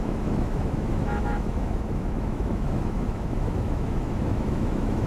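Bajaj Dominar 400's single-cylinder engine running at steady highway cruising speed under heavy wind rumble on the microphone. A short vehicle horn toot about a second in.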